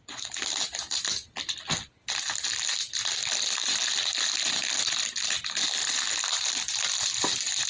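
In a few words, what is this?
packaging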